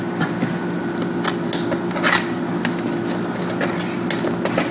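A plastic stick tapping and scraping on a sheet of paper: scattered light clicks and one short scrape a little past two seconds in, over a steady low hum.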